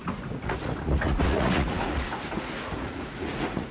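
Quick footsteps and a heavy thump, a person dashing across a bedroom and landing on a bed, the loudest impact about one and a half seconds in. This is followed by the rustle of blankets as he settles under them.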